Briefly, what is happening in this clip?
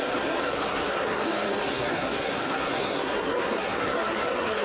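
Heavy diesel machinery, a wheel loader, running hard while it pushes grass up a silage clamp.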